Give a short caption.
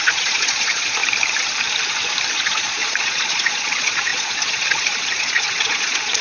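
Thin trickle of water running down rock and splashing, a steady faint patter of many small drips and splashes.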